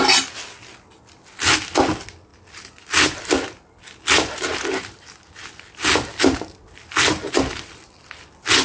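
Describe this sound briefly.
Chef's knife chopping a bunch of garlic chives on a plastic cutting board.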